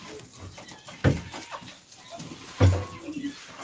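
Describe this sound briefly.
Mandarin ducks giving soft, short repeated calls on and off.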